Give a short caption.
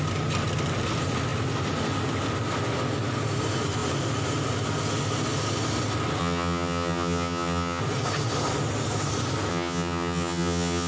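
SANY excavator's diesel engine running steadily, heard from inside the operator's cab: a low drone with a steady high whine over it.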